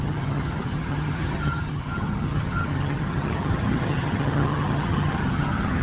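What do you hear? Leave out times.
City street traffic.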